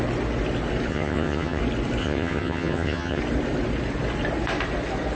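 Steady bubbling and water noise from aquarium tanks running air-driven sponge filters, with one sharp click about four and a half seconds in.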